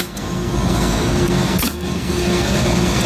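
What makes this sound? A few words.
nail gun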